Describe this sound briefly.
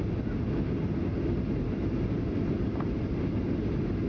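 Steady cabin noise of a Ryanair Boeing 737-800 descending on approach to landing: a low, even rumble of engines and rushing airflow, heard from inside the passenger cabin.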